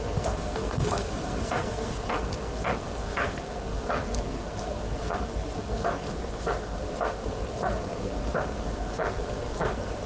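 A Shiba Inu puppy nibbling at a cloth drawstring cord, its teeth making soft, slightly uneven clicks about every two-thirds of a second.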